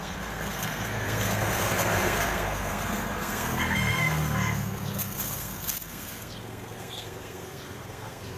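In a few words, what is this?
rooster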